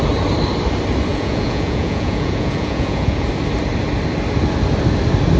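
Tail end of a container goods train rolling past on the rails: steady rumble and clatter of wagon wheels as the last flat wagons and the brake van go by.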